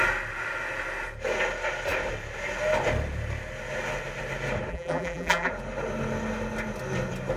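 Garbage truck engine idling with a steady low hum, while recyclables drop into the truck's Curotto Can with scattered knocks and clatter and a low thud about two and a half seconds in.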